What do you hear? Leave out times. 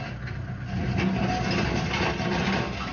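Vehicle engine running with a steady low drone.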